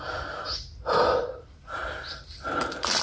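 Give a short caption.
A man breathing hard in quick, even breaths while climbing steep stone steps, with the scuff and crunch of his footsteps on dry leaves.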